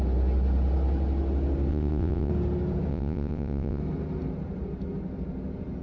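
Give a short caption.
Cabin sound of a 2001 Volvo B7R bus under way: its six-cylinder diesel drones with a heavy low rumble, and a whine rises in pitch several times as the bus pulls away and gathers speed.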